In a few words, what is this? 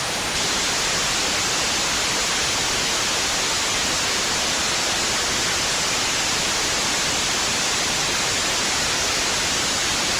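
static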